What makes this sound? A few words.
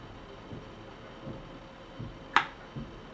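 click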